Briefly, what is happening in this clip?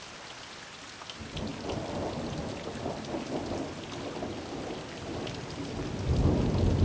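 Heavy rain pouring down steadily.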